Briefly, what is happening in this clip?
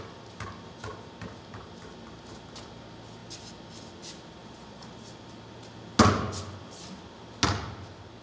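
A basketball bouncing on a concrete court, a string of sharp bounces.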